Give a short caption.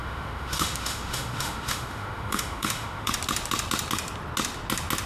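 Airsoft guns firing.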